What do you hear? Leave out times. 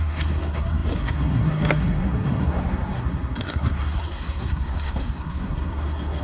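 Scattered clicks and knocks of an RV sewer hose and its plastic bayonet end fittings being handled and set down.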